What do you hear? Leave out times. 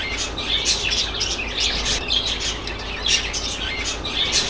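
A flock of small caged birds chirping and twittering continuously, many short high calls overlapping.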